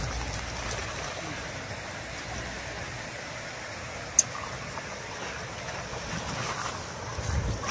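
Water splashing and sloshing as a dog wades through shallow water with a stick, with one sharp click about four seconds in.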